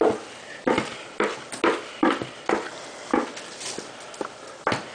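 Thick rice-and-soup mixture being knocked and scraped out of a plastic mixing bowl into a glass casserole dish: about ten sharp knocks, roughly two a second, irregularly spaced.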